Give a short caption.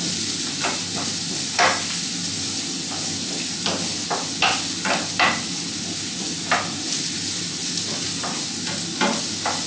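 Carrot strips sizzling in a little oil in a frying pan while being stirred, with a wooden spoon knocking and scraping against the pan at irregular moments over a steady hiss.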